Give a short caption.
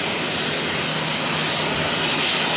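Boeing 737-400 freighter's CFM56 jet engines running at taxi power.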